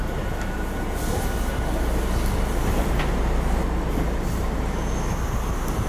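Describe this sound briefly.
Tokyo Metro 02 series subway car with Toshiba IGBT-VVVF traction equipment, running and heard from inside the car: a steady, heavy rumble of wheels and running gear.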